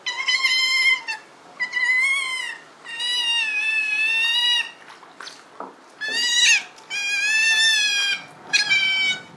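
Otters giving a run of about six high-pitched squealing calls, each about a second long, one held for about two seconds, wavering slightly up and down in pitch.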